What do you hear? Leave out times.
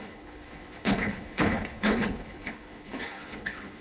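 Dancers' shoes stamping and scuffing and their bodies dropping onto a stage floor: a string of irregular thumps and scrapes.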